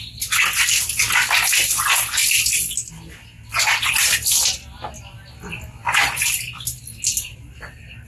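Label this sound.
water splashing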